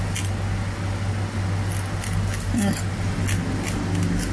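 Prairie dog nibbling a snack held in its paws: a few faint, sparse crunching clicks over a steady low hum, with a brief voiced sound about three seconds in.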